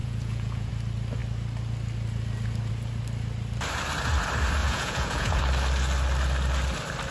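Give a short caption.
Toyota Hilux pickup engine running steadily at low revs, a constant low drone, as the truck crawls over a steep, muddy, rocky off-road trail.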